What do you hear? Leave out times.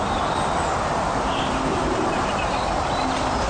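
Birds calling over steady outdoor background noise: short, low call notes recur throughout, with faint high chirps scattered in between.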